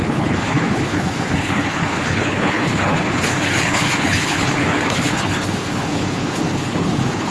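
Tracked hydraulic excavators running steadily with a diesel drone, with a stretch of scraping and clinking of broken concrete rubble about halfway through.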